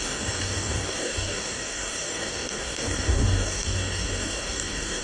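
TIG welding arc from a Unimig Razor 200 AC/DC TIG welder, hissing steadily as a bead is laid on a steel plate. A low hum comes and goes under the hiss, with a few sharp ticks in the middle.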